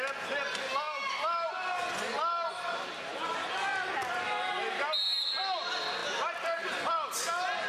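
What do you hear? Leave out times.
Voices shouting and calling out over and over around a wrestling match.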